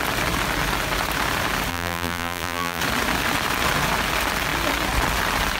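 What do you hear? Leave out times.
A steady patter of falling water, like rain, with no speech.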